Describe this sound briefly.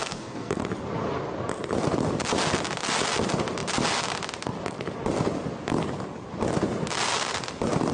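Tai Pan 'Apocalypse' 61-shot consumer firework barrage cake firing from a single ignition.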